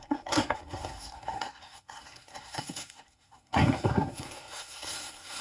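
Small cardboard advent calendar box being opened by hand: scattered rustles and taps of card and packaging, with the loudest, a sudden tear, about three and a half seconds in, followed by crinkling.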